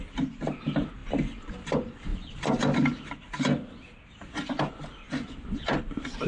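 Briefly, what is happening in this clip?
Irregular metal clanks and knocks as brake parts are worked loose by hand inside the brake housing of an Allis-Chalmers D17 tractor.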